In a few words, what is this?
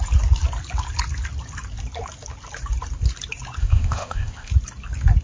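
dripping water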